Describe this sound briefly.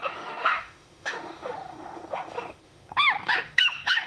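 Chihuahua puppies barking and growling.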